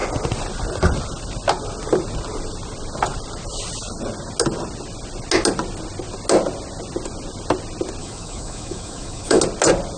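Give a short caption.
Scattered light clicks and knocks as a washing machine's rubber sump hose and its metal hose clip are handled and pushed back onto the plastic pressure chamber.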